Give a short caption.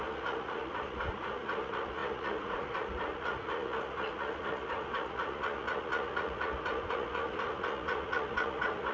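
Tailor's scissors cutting through cotton lining cloth in quick, regular snips, faint over a steady background hum.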